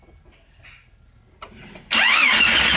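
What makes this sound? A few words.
car starter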